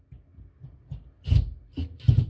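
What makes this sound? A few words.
cordless drill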